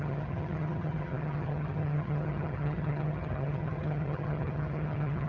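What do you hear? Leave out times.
Truck's diesel engine running steadily at cruising speed, with road and wind noise, heard from inside the cab: an even, unbroken low drone.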